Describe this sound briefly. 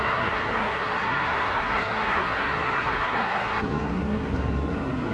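Steady running noise aboard a river cruise ship underway.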